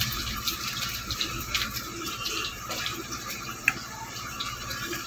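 A steel spoon stirring ground spices and ginger-garlic paste with water in a steel bowl: wet mixing with small scattered clicks and scrapes of the spoon against the bowl.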